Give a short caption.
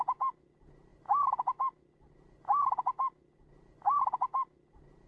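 Zebra dove (perkutut) cooing. A quick run of clipped notes opens.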